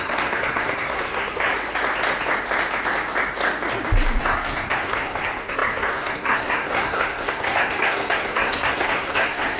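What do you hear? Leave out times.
Audience applauding.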